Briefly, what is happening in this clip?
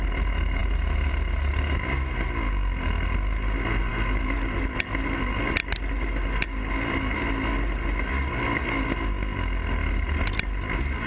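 Husqvarna TE300i fuel-injected two-stroke dirt bike engine running under riding load, its pitch rising and falling as the throttle changes. A constant low rumble and occasional sharp knocks run underneath it.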